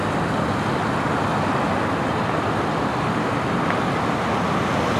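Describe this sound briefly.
Steady wind blowing: an even rushing noise with no distinct events.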